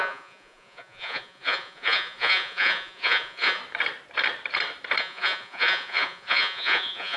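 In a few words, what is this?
air rifle shroud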